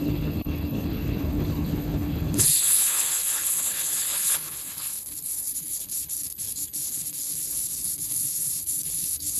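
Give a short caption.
CNC plasma torch cutting 4 mm Corten steel sheet: a steady, high hiss of the arc and its gas jet.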